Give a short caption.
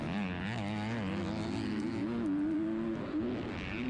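On-board sound of a 250-class four-stroke motocross bike at race pace.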